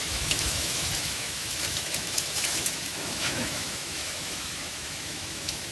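A gust of wind buffets the microphone with a low rumble that dies away right at the start. A steady hiss of wind follows, with a few faint crackles of the clear plastic kite sheet as it is handled.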